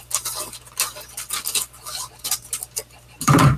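Scissors snipping through a thin sheet of metallic craft foil, with small crinkles and rustles of the foil, then a louder thump near the end.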